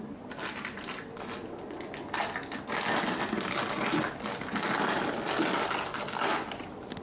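Bubble wrap and clear plastic packaging crinkling in the hands as small plastic toy pieces are unwrapped, in irregular bursts with the loudest crackle about six and a half seconds in.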